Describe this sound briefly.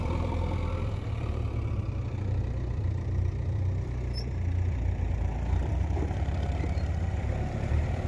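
Diesel engines of a JCB backhoe loader and a farm tractor running.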